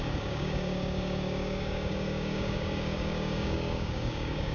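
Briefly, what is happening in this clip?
Ducati 1299 Panigale's 1285 cc Superquadro V-twin heard from the rider's seat, pulling hard under load.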